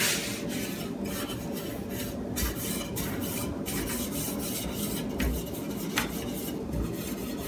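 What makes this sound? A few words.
rubbing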